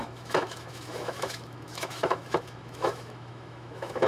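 A few short knocks and clatters as a coiled propane hose and other items are set onto an overhead cabinet shelf, the sharpest one about half a second in, over a steady low hum.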